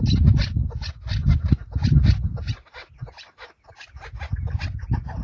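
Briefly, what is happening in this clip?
Chukar partridges calling: long runs of rapid, sharp clucking notes with a few short drawn notes among them.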